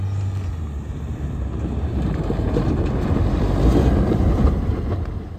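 Mahindra Thar 4x4 driving across a dry dirt field and passing close by: engine and tyres on loose dirt growing louder, loudest about three and a half to four and a half seconds in, then fading as it pulls away.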